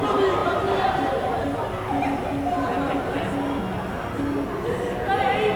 Ascolto il tuo cuore, città. I listen to your heart, city. Several chapters **SCROLL DOWN FOR ALL RECORDINGS** - Night with m’bira and Bur-Ya in background in the time of COVID19 Soundscape
"Night with m’bira and Burn-Ya in background in the time of COVID19" Soundscape
Chapter LXXXII of Ascolto il tuo cuore, città. I listen to your heart, city
Wednesdady May 20th 2020. Fixed position on an internal terrace at San Salvario district Turin, seventy one after (but day seventeen of Phase II and day three of Phase IIB) of emergency disposition due to the epidemic of COVID19.
Start at 10:31 p.m. end at 10:57 p.m. duration of recording 26’01”